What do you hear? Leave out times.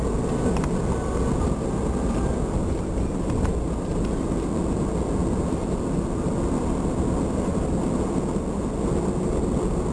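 A vehicle driving along a winding road, heard from on board: a steady mix of engine and tyre noise with no let-up.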